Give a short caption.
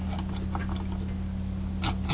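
Irregular clicks of a computer mouse and keyboard.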